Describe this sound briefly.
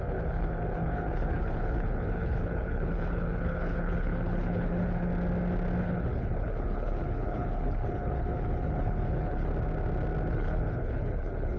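Porsche Cayman S flat-six engine heard from inside the cabin, under full throttle and pulling up through the gears. Four upshifts each drop the pitch, and after each one the note climbs slowly again.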